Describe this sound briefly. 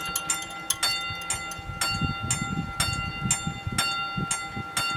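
Level-crossing warning bells ringing in a steady run of sharp metallic strokes with a ringing tone, sounding while the barriers lower to warn of an approaching train.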